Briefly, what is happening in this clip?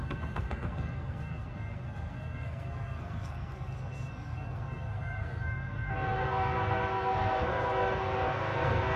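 Air horn of an approaching GE ES44AC-H diesel locomotive.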